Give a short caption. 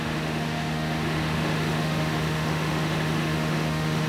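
MWM diesel generator-set engine running at a steady speed, with no audible change in note.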